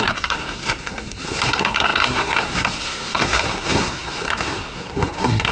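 Plastic snack packaging crinkling and rustling as it is handled, with many quick sharp clicks, busiest a couple of seconds in.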